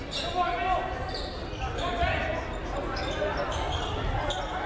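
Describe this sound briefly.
Basketball game in a large gym: steady crowd chatter and voices from the stands, with the ball bouncing on the court now and then, all with the echo of the hall.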